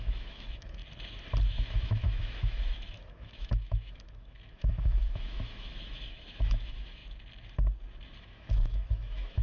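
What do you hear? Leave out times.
Mountain bike descending a dirt downhill trail, heard from a helmet-mounted action camera: steady wind and tyre rush with repeated low thumps and rattles from bumps and landings.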